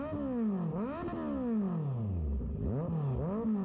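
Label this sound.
motorcycle exhaust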